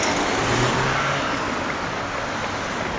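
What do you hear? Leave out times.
Street traffic: cars driving past at an intersection.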